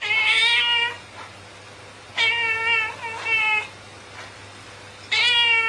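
Cat yowling in a hostile standoff with another cat: four long, drawn-out yowls with short pauses between, the last running on past the end.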